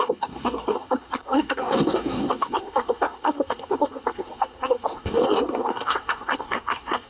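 Close-miked chewing of chewy rice cakes in thick spicy sauce: a rapid run of wet mouth clicks several times a second, with two longer, louder bursts about two seconds in and again just past five seconds.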